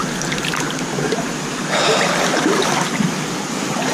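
Shallow creek water running over rocks, an even rush of water noise with a few small clicks, swelling briefly louder about two seconds in.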